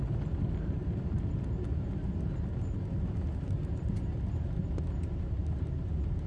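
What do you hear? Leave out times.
Cabin rumble of a Boeing 777 slowing down after touchdown, engine and wheel noise steady and low, easing gradually, with a few light rattles.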